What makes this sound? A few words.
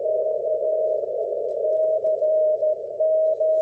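radio receiver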